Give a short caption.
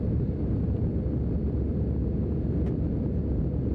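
Steady low rumble of jet engine and rushing-air noise inside the cabin of an Airbus A319 in flight after takeoff, even and unchanging throughout.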